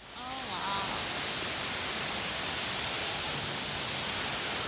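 Steady rush of falling, splashing water, an even hiss, with a faint voice heard briefly about a second in.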